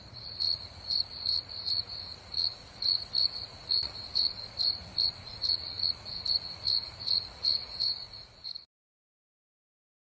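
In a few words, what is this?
cricket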